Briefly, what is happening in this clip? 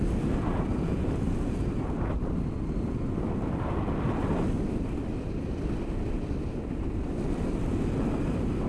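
Steady wind rushing over the camera's microphone during a tandem paraglider flight, a dense low rumble of airflow.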